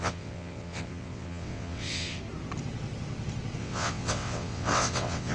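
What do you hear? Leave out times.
A small fire of dry twigs, kindled with a burning plastic packet, crackling faintly with fine snaps.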